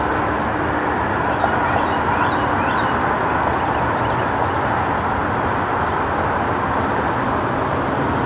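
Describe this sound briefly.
Distant CSX freight train approaching, led by an ES44AH and an SD40-2 diesel locomotive: a steady rumble of engines and rolling train. Short bird chirps come over it in several clusters.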